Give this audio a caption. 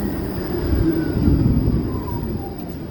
Sound effects > Vehicles
02.Tram tostop hervanta28.11
A tram is slowing down to a stop. You can hear the movement of the tram, the slowing of the speed, and the squeaking of the breaks at the end. Recorded with a Samsung phone.
slowing, tram, stop